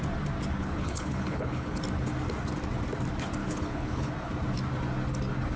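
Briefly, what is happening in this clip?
Fingers peeling the leaf wrapping off a nem chua (Vietnamese fermented pork roll): faint rustling with scattered small clicks, over a low steady hum.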